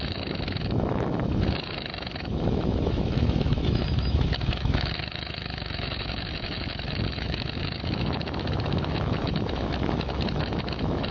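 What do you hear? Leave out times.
A motor vehicle's engine running.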